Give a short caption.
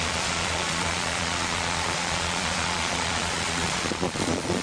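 High-volume water streams from large fire monitors: a loud, steady rush of spray and falling water over a low, even drone of pump engines.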